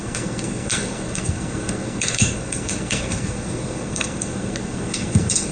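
Hex screwdriver and small screws clicking against a carbon-fibre drone frame as the arm bolts are tightened by hand: scattered light clicks and ticks, with a few louder clacks near the end.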